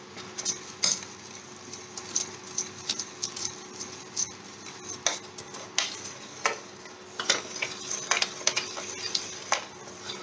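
A metal spoon stirring thick fruit purée in a stainless steel saucepan, with irregular clinks and scrapes against the pan's sides and bottom as freshly added sugar is mixed in.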